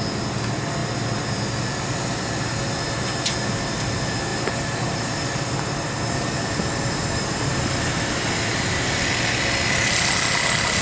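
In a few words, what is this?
crane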